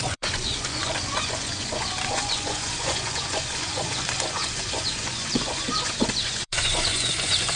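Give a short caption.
Chickens clucking, with many short, high falling peeps throughout, over knife work on a whole pumpkin.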